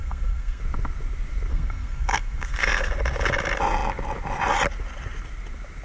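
Low wind rumble on the microphone with a faint steady high drone behind it, broken by a loud burst of hissing, rustling noise lasting about two seconds, from about two and a half to four and a half seconds in.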